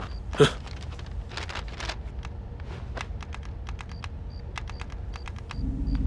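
Rapid, irregular clicking of keys being tapped, as at a radio operator's station, with faint short high beeps like Morse code tones repeating about three times half a second in places. A brief louder swish comes about two-thirds of half a second in.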